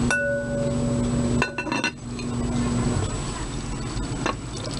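Glass lid of Visions glass cookware clinking against the rim of the pot as it is set back on. One clear clink rings on for a few seconds, a quick cluster of clinks follows around the two-second mark, and there is a lighter knock near the end.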